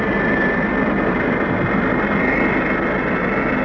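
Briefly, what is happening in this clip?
Jet engine running on a test bed: a steady roar with a high whine that wavers slightly in pitch.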